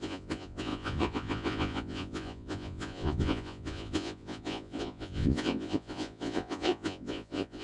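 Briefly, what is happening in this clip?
Long metal spatula scraping and stirring thick, reduced milk around a large iron kadai, in quick regular scraping strokes while khoya is being cooked down.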